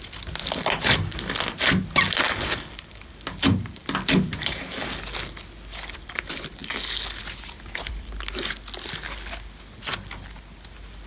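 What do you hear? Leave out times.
Thick mixed slime being squeezed, stretched and pulled apart by hand, giving bursts of crackling and popping with quiet pauses between.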